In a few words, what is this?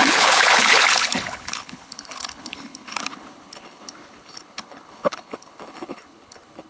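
fish splash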